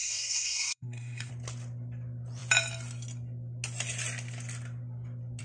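Food sizzling in a wok for about a second, then it cuts off. After that a metal spoon scrapes the wok and clinks against a glass plate as the stir-fried fiddler crabs are dished out. A single sharp ringing clink a little under two and a half seconds in is the loudest sound, over a steady low hum.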